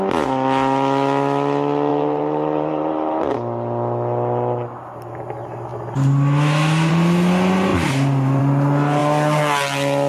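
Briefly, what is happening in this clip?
Porsche Macan 2.0T's turbocharged four-cylinder engine through a valvetronic catback with catless downpipe, accelerating hard in several flyby runs. The note climbs through each gear and drops sharply at each upshift, with loud rushes as the car passes close.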